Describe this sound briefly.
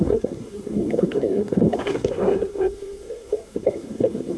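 Muffled underwater rumbling and gurgling with scattered irregular clicks and knocks, as picked up by a camera in its housing while a speared bream is handled on the spear.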